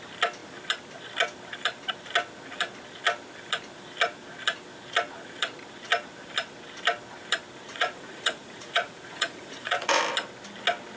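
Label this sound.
clock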